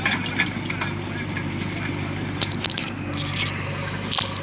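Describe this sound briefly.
JCB 3DX backhoe loader's diesel engine running steadily while the backhoe arm swings.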